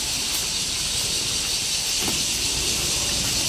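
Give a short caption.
Steady high-pitched insect drone.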